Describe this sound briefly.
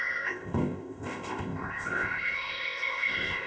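Two domestic cats in a fight standoff, yowling at each other. About seven long, wavering caterwauls follow one another, the threat calls of a territorial face-off, with a few short hisses between some of them.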